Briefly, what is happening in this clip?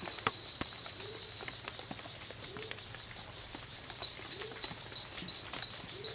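Tropical forest animal chorus.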